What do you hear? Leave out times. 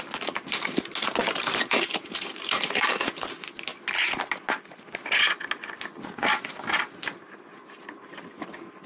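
Plastic wrapping and bubble wrap being torn and pulled off a new electric bike's frame and crumpled, an irregular run of crinkling and crackling with a few short pauses.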